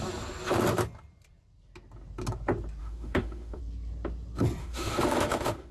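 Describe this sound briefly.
Ratchet wrench tightening the cable terminal nuts on a golf cart motor controller.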